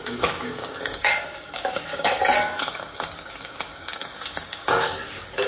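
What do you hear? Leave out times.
Hot oil sizzling and spitting with scattered sharp pops under a steel pan lid held down over the pan, the lid clinking against the pan now and then. The spattering is the oil crackling up and out as the food fries, which is why the lid is kept on.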